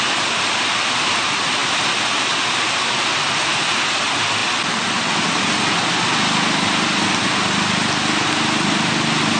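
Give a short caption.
Large aluminium pot of mung bean dessert at a rolling boil over a wood fire, giving a steady, even bubbling hiss.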